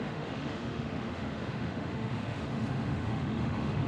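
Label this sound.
freight train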